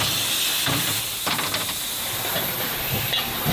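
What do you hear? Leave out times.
Foundry noise around a pour of molten metal from a furnace spout into a ladle: a low steady hiss with scattered metallic knocks.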